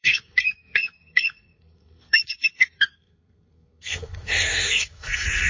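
Bald eagle calling: four short, high piping notes, then a quicker run of five. From about three and a half seconds in, loud rough noise comes in two long bursts.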